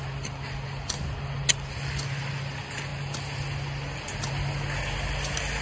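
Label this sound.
engine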